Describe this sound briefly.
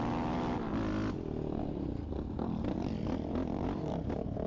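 A 2019 Yamaha Raptor 700R's single-cylinder four-stroke engine, fitted with an aftermarket Monster exhaust, heard close up from the rider's seat while the quad is ridden on a dirt trail. The engine revs up and eases off again and again, its pitch rising and falling with the throttle.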